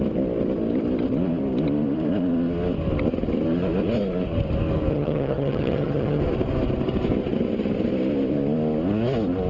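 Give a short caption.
KTM 200 EXC two-stroke single-cylinder dirt bike engine, heard close from the rider's helmet camera, its pitch rising and falling with the throttle through the whole stretch.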